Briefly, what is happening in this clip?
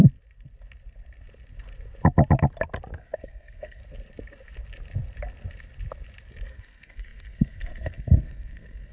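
Underwater, a diver making fish-calling sounds with the mouth.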